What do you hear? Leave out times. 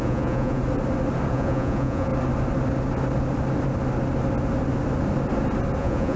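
Steady road and engine noise heard inside a car cruising at highway speed.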